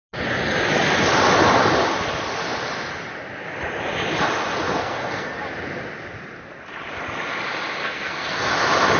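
Small sea waves breaking and washing up a sandy beach, the surf swelling loudest about one and a half seconds in and again near the end, with wind buffeting the microphone.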